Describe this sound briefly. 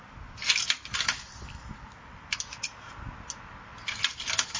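Coins fed one at a time into the coin slot of a Kis Wash laundry kiosk's payment panel.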